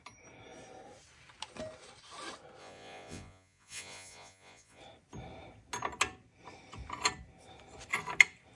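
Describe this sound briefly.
Open-end wrench working a brake line fitting on a disc brake caliper: irregular metallic clicks and taps as the wrench is fitted and pulled, with scraping and rubbing in between.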